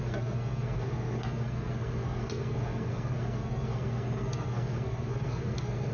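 A steady low hum of room background noise, with a few light clicks of a utensil against glass canning jars while they are filled, the sharpest about two and a half seconds in.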